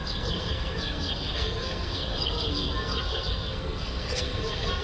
Bruno-Apitz-Straße, Berlin, Deutschland - within residential block
within a residental building block, sounds echoing between the walls, early evening ambience
(Sony PCM D50, DPA4060)